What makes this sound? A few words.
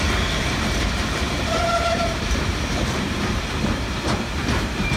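freight train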